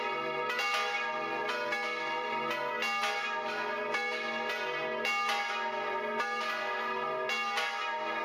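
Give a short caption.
Full peal of three swinging church bells tuned D-sharp, G-sharp and B, heard close up inside the belfry.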